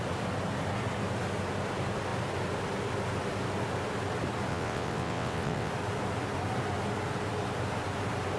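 Water rushing steadily in a koi holding bowl, a constant even noise with a faint low hum beneath.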